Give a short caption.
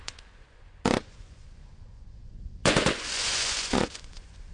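A 1.2-inch, 100-shot consumer fireworks cake firing shot after shot.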